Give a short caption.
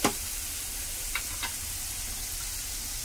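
Onions, tomatoes and spice masala sizzling in a kadhai while a spatula stirs them.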